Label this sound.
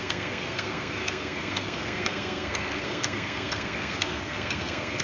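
machine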